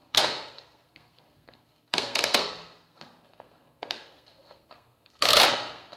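Clear plastic clamshell packaging being pried and pulled apart by hand: a series of about six sharp plastic cracks and crinkles, the loudest about five seconds in.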